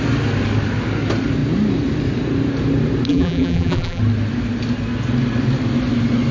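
Steady low hum of motor vehicle engines in street traffic, with a few faint light clicks.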